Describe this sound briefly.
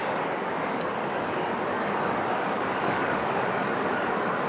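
Twin rear-mounted Rolls-Royce AE 3007 turbofans of an Embraer EMB-145XR regional jet on final approach and landing.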